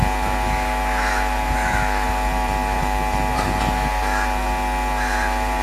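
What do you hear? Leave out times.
Diesel locomotive engine giving a steady drone as it approaches hauling a passenger train.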